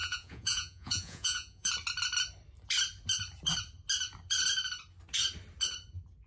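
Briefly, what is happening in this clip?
Squeaky dog toy squeezed over and over.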